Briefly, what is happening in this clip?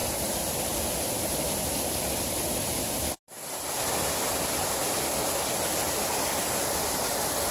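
Waterfall pouring over a rock ledge, heard close up as a loud, steady rush.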